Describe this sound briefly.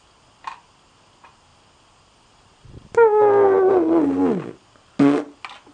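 A series of drawn-out, wordless vocal cries, most sliding down in pitch.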